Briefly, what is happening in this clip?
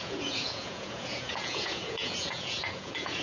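Bitter gourd simmering in a non-stick wok as beaten egg is poured in from a glass bowl, with scattered light clicks and pops.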